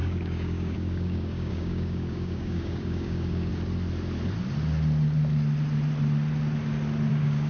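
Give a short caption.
A Yamaha WaveRunner's four-stroke engine runs steadily at low speed, with water rushing and splashing past the hull.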